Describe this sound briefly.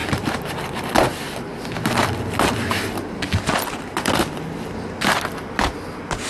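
Sealed cardboard hobby boxes of trading cards handled and set down on a tabletop: a string of irregular knocks and taps, about a dozen, some sharper than others.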